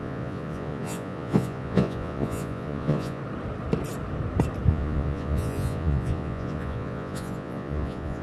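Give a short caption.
A metal spoon clinking and scraping on a steel plate of vermicelli, scattered sharp clicks with a few louder ones spread through.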